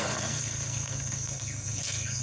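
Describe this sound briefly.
Steady, high-pitched chirring of insects in the vegetation.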